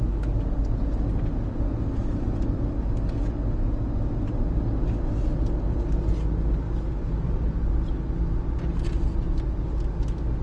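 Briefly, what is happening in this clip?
Road and drivetrain noise inside the cabin of a 2023 Chevrolet Colorado ZR2 pickup driving and slowing down.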